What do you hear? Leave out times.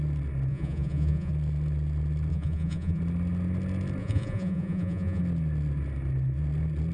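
ATV engine running under way.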